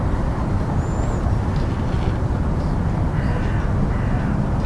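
Steady low background rumble of room or street ambience, with a brief faint high chirp about a second in.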